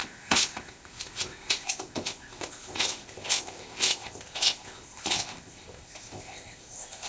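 Ratchet wrench clicking in short strokes, about two clicks a second, as the ATV's handlebar clamp bolts are tightened. The clicks thin out and stop near the end.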